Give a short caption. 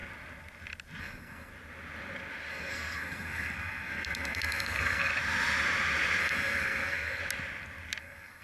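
Wind rushing over a body-worn camera's microphone during a rope jump's free fall and swing.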